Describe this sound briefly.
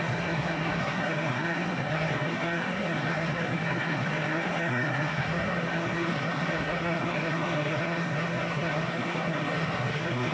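A steady engine drone, like a vehicle idling, holding one constant pitch with a low hum under it.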